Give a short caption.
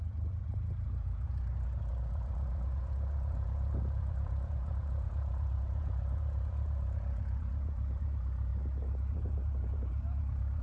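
Light aircraft's engine and propeller droning steadily in the cabin.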